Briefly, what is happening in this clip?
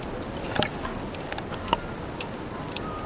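Underwater sea ambience heard just below the surface: scattered sharp clicks and ticks over a faint steady hiss.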